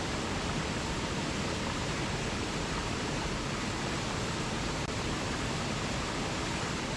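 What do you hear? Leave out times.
Small waterfall and stream rushing over boulders: a steady, even rush of water.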